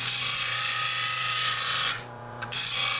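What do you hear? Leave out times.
RBG-712 bench blade grinder sharpening a steel lawn mower blade.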